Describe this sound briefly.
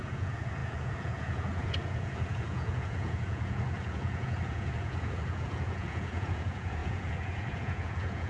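Steady low rumble of a road vehicle driving along, engine and tyre noise heard from inside the vehicle, with a few faint clicks.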